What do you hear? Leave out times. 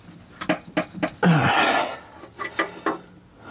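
Metal clinks and knocks of an open-end wrench against the exhaust's oxygen sensor as it is fitted and forced to break the sensor loose.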